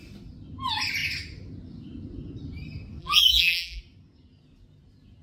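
Black-capped lory giving two loud, harsh calls about two and a half seconds apart, each opening with a short rising note; the second is the louder. A low background rumble stops at about the second call.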